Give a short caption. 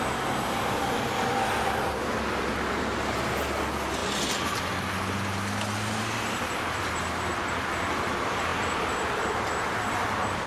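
A Chicago CTA Blue Line train rolls across a steel girder bridge over steady expressway traffic noise.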